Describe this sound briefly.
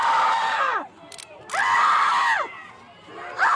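A person screaming over and over without words.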